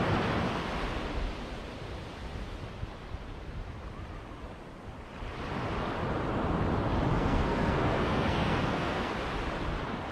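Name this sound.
ocean waves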